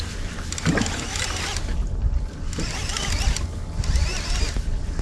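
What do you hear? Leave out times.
Steady low wind-and-water rumble around a fishing kayak while a baitcasting reel is cranked, with faint scattered clicks.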